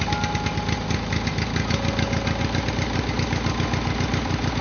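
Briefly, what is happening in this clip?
Small motor of a homemade mini crawler tractor running with a rapid, even beat.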